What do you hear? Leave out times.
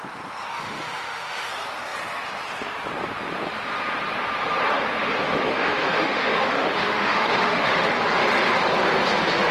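Boeing 777-200ER twin jet engines at takeoff thrust as the airliner lifts off and climbs out.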